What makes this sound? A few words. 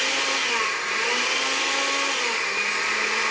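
blender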